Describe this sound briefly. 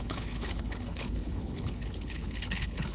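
Close-up chewing and crunching of seasoned French fries dipped in ranch, with many small crisp crackles.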